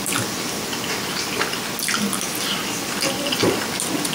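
Close-miked chewing of food, with scattered small wet clicks and smacks of the mouth.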